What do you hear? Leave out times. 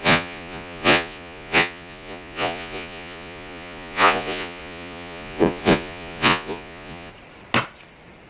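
Wood being chopped.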